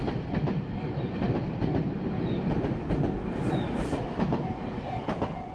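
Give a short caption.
Japanese level-crossing warning bell ringing in a fast, steady repeated clang while a Tobu Tojo Line train passes, its wheels clattering over the rail joints.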